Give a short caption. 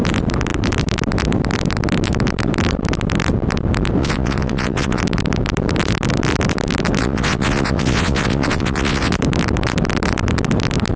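Off-road race vehicle driven fast over a rough desert dirt track, heard from inside the cab: a steady low rumble of engine and tyres with dense rattling and clatter from the body and gravel.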